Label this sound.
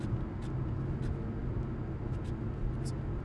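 car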